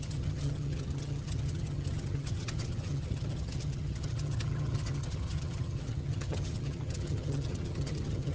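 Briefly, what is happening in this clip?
Burning wood fire: a steady low rumble of flames with frequent crackles and spitting pops from the wood.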